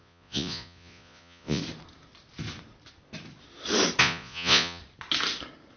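Footsteps crunching and scuffing over rubble on a concrete floor, an uneven step about every half-second to second, loudest around the middle.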